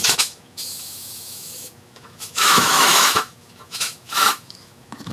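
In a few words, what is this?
spray paint can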